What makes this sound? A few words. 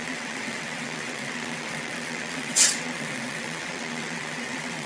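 kick swish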